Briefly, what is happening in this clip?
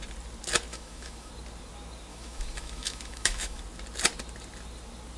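Foil wrappers of Panini Donruss Elite football card packs crinkling and tearing as the packs are opened by hand, in a handful of short, sharp crackles at irregular intervals.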